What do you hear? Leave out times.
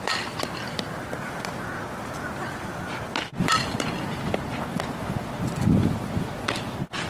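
A softball being hit, fielded and thrown: a dozen or so sharp pops and cracks of the ball off a bat and into leather gloves. Between them come short dropouts to silence where clips are spliced together.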